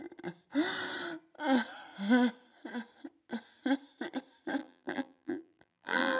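A young woman laughing hard into the phone in many short bursts, broken by loud gasping breaths, the longest gasps about a second in, about two seconds in and near the end.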